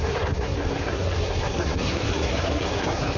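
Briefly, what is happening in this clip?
Passenger train moving slowly, heard from inside a carriage at an open window: a steady low drone with the rumble and scattered clacks of the wheels on the track.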